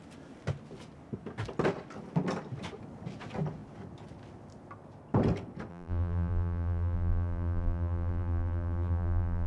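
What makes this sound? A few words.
gate and door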